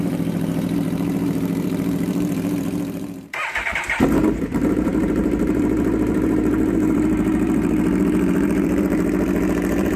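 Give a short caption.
Aprilia RSV4 65-degree V4 superbike engine.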